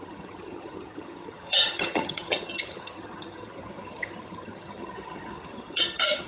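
Steel ladle clinking and scraping against a metal pot while scooping thin stew, with liquid sloshing. There is a quick run of knocks about one and a half seconds in and two more near the end.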